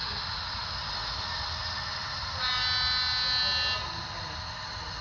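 HO scale model diesel locomotive's horn, played by its sound decoder: one steady blast starting about two and a half seconds in and lasting about a second and a half, over a steady background hiss.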